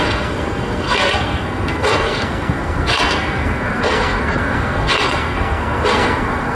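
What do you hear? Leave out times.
Soundmaster outdoor warning siren with its motor frozen in the cold, so no tone comes out.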